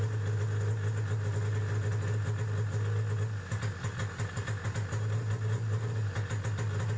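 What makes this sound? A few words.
snowmobile engine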